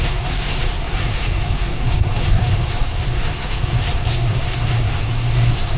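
Paper shop towel rustling and rubbing in quick, irregular strokes as old grease is wiped off a fishing reel's main drive gear, over a steady low hum.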